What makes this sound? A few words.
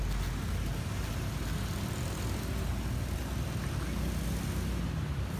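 engine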